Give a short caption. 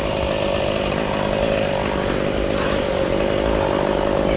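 Chainsaw running steadily at a high, constant pitch.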